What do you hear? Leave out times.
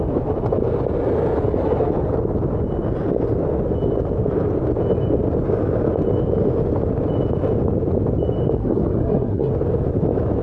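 Steady road and tyre rumble of a bicycle ride heard from a bike-mounted camera, with small rattles and clicks over the cracked pavement.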